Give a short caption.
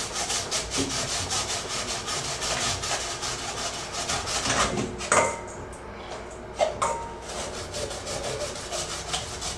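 Food being grated by hand on a cylindrical stainless-steel mesh grater: a steady run of rasping strokes, broken by a few short pauses.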